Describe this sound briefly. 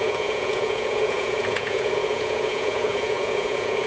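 KitchenAid stand mixer running steadily with a constant hum, its flat paddle beating egg into thick choux pastry dough in a stainless steel bowl, with a few faint ticks.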